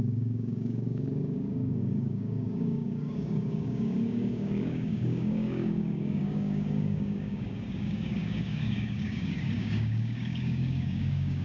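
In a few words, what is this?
road traffic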